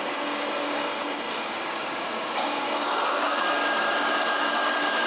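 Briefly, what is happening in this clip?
FPT AREA M80 travelling column milling machine running its milling head at high spindle speed, with a steady mechanical whine.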